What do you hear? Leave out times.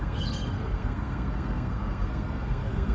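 Steady low rumble of vehicles around a suburban railway station.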